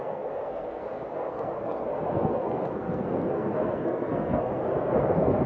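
Steady rumble of a Norfolk Southern freight train rolling along the track, mixed with wind buffeting the microphone in a snowstorm, growing a little louder near the end.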